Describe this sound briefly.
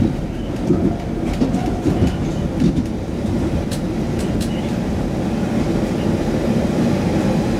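Stockholm Metro C20 train running at speed, heard from inside the car: a steady rumble of wheels on rail with a steady hum.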